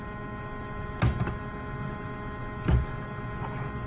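Two sharp clicks about a second and a half apart, over a steady electrical hum.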